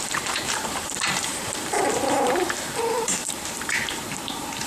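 Five-week-old puppies play-wrestling: small scuffling and mouthing clicks throughout, with a short puppy call a little after one and a half seconds in and a briefer one about a second later.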